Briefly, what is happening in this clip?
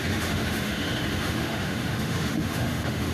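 Steady low rumble of background noise, with a few light clicks and taps from hands handling a phone on a mouse pad.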